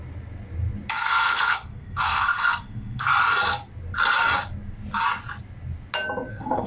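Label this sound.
spoon scraping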